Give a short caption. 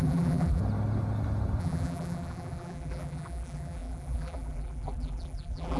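Classic two-door Range Rover driving past on a dirt track.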